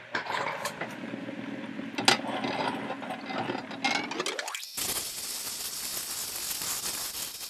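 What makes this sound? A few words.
cabbing machine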